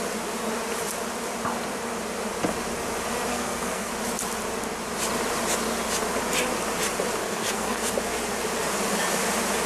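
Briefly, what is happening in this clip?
A mass of honey bees buzzing in a steady drone, with scattered light clicks, as a package of bees is tipped and shaken into a new hive.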